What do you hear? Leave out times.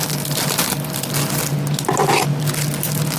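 Plastic bakery bag crinkling and rustling as bread is handled, with a series of sharp snips from kitchen scissors cutting through the bread.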